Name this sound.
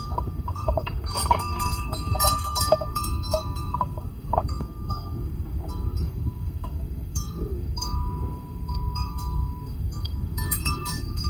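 bell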